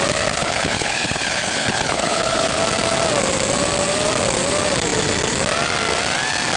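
Brushless motors and props of a 5-inch FPV racing quadcopter whining in flight, the pitch wavering up and down with the throttle, over a steady hiss.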